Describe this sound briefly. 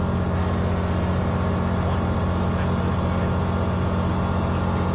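Rotax 912 flat-four engine driving a constant-speed MT propeller on a Grob G109B motor glider, running steadily at cruise power, heard from inside the cockpit.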